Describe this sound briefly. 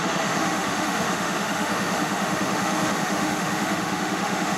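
Ford F-550 truck engine idling steadily with the PTO engaged, driving the hydraulic pump while the Altec AT37G aerial lift boom is operated.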